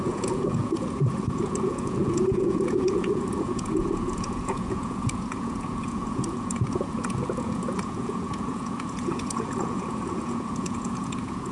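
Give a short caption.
Underwater coral reef ambience: a constant fine crackle of snapping shrimp clicks over a steady hum.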